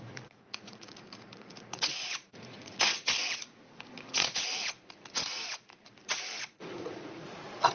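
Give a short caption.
Cordless power ratchet running in repeated short bursts as it spins out the 10 mm bolts holding a Subaru EJ engine's valve cover and camshaft caps. Between the bursts come lighter metal clicks of bolts and parts being handled.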